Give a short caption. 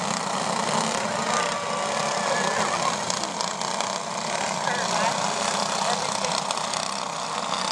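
A pack of flathead-engine dirt-oval racing karts running together, their engines rising and falling in pitch as they work around the track.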